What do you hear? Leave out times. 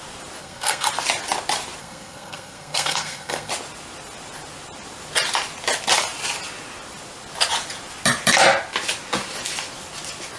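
A sheet of paper being folded and creased by hand: short, irregular rustles and crinkles with quiet gaps between, and a few sharper taps on the table.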